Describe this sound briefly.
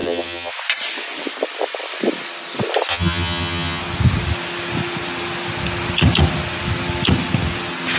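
Metal clinking and clicking from hand tools and machine parts being worked on, in scattered single knocks and short runs of rapid clicks, over a steady low hum.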